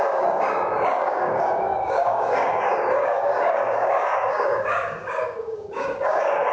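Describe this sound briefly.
Many shelter dogs barking at once, a loud continuous din of overlapping barks.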